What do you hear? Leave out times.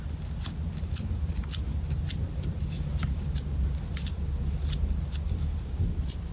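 A fine-toothed comb scratching through the hair and across the scalp to loosen dandruff flakes, close to the microphone.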